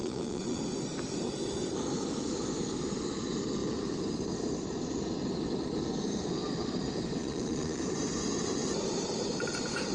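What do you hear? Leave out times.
Canister camping stove's gas burner running steadily under a pot of water.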